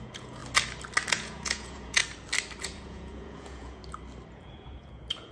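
About eight sharp clicks and crackles over two seconds as a crisp, hollow panipuri shell is cracked open with the fingers and a metal spoon works at a ceramic bowl, then quiet handling.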